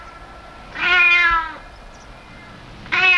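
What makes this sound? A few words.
cat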